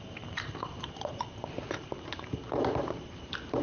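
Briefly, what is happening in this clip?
Close-miked chewing and wet mouth clicks of someone eating soft ripe banana.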